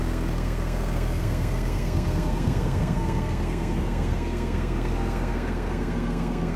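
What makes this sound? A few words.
tractor engine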